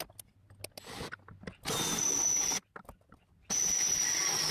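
Cordless drill running in two bursts of about a second each, a steady high motor whine over a rough whirr, after a few light clicks of tool handling.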